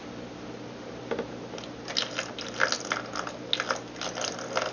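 Water poured slowly from a plastic container into a small, empty acrylic aquarium, faintly trickling and splashing onto the gravel and rocks. It starts about one and a half seconds in as a scatter of small irregular ticks and splashes.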